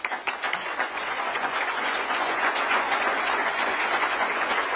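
Conference audience applauding: many people clapping, swelling over about the first second into steady, dense applause.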